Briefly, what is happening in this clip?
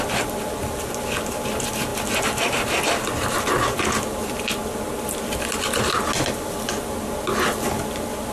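Serrated steak knife sawing through a seared striploin steak, with the knife and fork clicking and scraping against a ceramic plate in irregular bursts and a few sharper clinks.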